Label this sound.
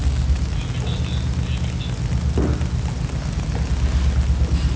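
background noise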